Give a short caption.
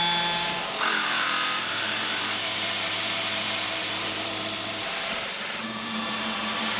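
Tormach 770 CNC milling machine spindle cutting aluminum, a steady pitched whine with a ladder of overtones.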